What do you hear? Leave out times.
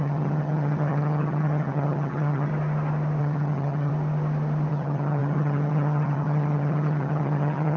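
LMS Princess Royal class 4-6-2 No. 6201 Princess Elizabeth, a steam locomotive working hard with its train up the grade, heard from far off as a steady, even rumble with no separate exhaust beats. A constant low hum sits under it.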